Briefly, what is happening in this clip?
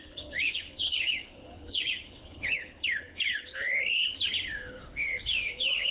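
A caged songbird singing continuously.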